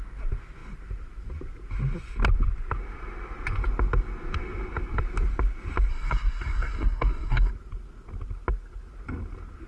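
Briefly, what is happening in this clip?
Wind buffeting the microphone of a camera mounted on a Hobie Cat catamaran, with water sloshing against the hull and many sharp knocks and clunks on the fibreglass hull as the boat is handled in shallow water off a sandbar.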